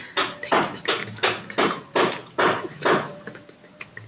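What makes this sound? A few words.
clicking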